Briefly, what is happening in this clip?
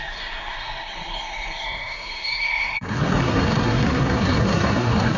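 Agusta A109 Nexus twin-turbine helicopter starting up, heard from inside the cabin.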